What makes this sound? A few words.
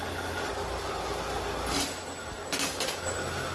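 cutting torch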